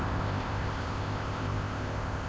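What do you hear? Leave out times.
Steady hum of road traffic.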